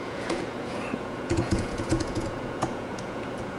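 A few faint, scattered computer-keyboard keystrokes over near-silent room tone.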